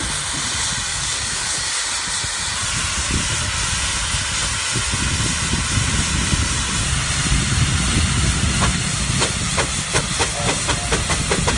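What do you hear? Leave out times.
Steam traction engine working under load as it tows a heavy ballast tractor, its exhaust beating regularly over a steady hiss of steam.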